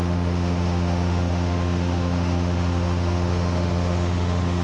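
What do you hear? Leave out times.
Cessna 172's piston engine and propeller running steadily in cruise flight: a constant low drone with several steady tones, under an even hiss of rushing air.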